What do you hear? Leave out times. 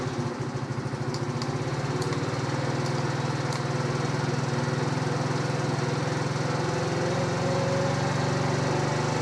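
Four-stroke 139QMB (GY6-type) scooter engine, bored to about 72 cc, idling steadily.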